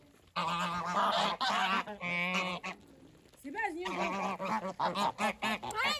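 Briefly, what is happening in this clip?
A flock of domestic geese honking loudly in many overlapping calls as they crowd in to scattered feed. The calls come in three bouts.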